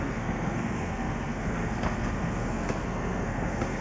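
Steady running noise of a JR West 225 series train standing at a station platform with its doors open, with a few sharp clicks of passengers' footsteps as they step aboard.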